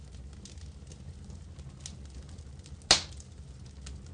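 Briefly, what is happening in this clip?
Campfire coals crackling, with many faint scattered clicks over a steady low rumble. Three much louder sharp clicks stand out, spread through the stretch.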